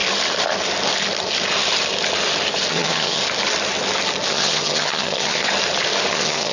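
A plastic-gloved hand squeezing and mixing a wet minced-pork filling with grated carrot and mushrooms in a plastic bowl: a steady wet squishing with small clicks and crinkles of the glove.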